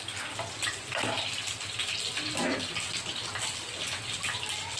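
Naan cooking in a nonstick frying pan, giving a steady hiss. A wooden spatula presses and moves the bread, with a sharp knock about a second in and another near the middle.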